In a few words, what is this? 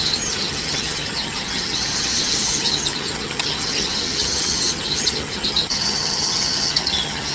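insects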